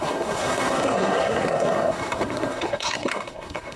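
A skateboard lands from a jump with a sharp clack, then its wheels roll on rough asphalt for about two seconds. A few loud clacks and knocks come near the end as the skater slams and the board hits the ground.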